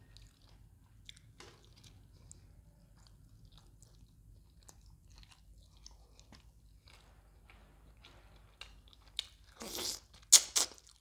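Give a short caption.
A person eating fish curry with roti close to the microphone: wet chewing with sharp crunchy bites.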